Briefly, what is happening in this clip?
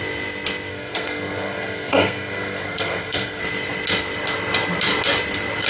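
Hot cooking oil crackling and spitting in a pot as it heats.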